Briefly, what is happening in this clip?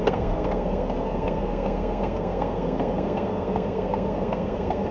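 Heard from inside the cab of a moving pickup truck: steady engine and road noise.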